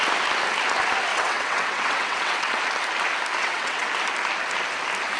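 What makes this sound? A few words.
applause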